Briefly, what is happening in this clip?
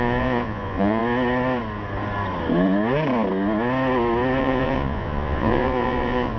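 2003 Suzuki RM125 two-stroke single-cylinder engine heard from on the bike while it is ridden hard. The pitch repeatedly climbs and falls back as the throttle is opened and closed.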